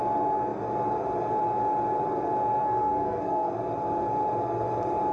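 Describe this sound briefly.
A steady, dense droning soundscape with one sustained high tone held throughout over a thick rumbling wash, accompanying the dance.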